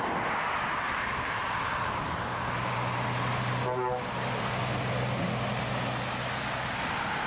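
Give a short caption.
Motorway traffic going past, mostly trucks: a rushing tyre-and-wind noise that swells as vehicles pass.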